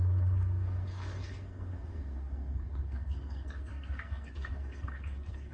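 Red wine being poured into a casserole of chicken and stock, splashing and dripping, the pour tapering off over the first couple of seconds into scattered drips. A steady low hum runs underneath.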